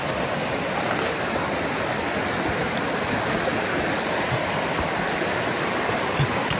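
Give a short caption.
Shallow river running fast over a stony bed: a steady rush of water.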